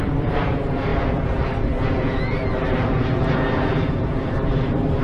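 Steady, unbroken engine drone, with a brief faint chirp about two seconds in.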